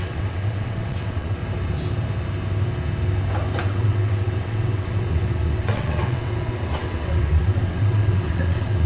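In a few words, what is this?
engine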